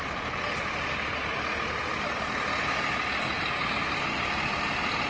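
Scania K360 coach's rear-mounted diesel engine running steadily as the bus manoeuvres slowly. The sound cuts off suddenly near the end.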